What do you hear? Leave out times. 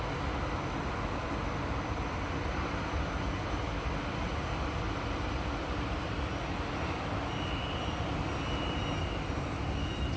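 Interior of a Kajang Line MRT carriage (Siemens Inspiro) with a steady hum from the stationary train.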